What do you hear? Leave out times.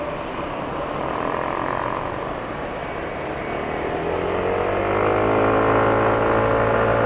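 Yamaha automatic scooter's engine running under way, with road and wind noise.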